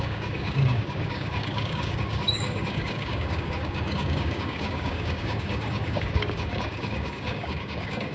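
A steady low hum, like a motor or engine running, with a faint click about six and a half seconds in.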